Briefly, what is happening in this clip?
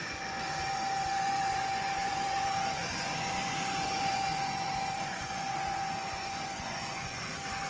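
Beldray corded bagless vacuum cleaner running with a steady motor whine and suction noise that rises and falls a little as the nozzle moves over the floor.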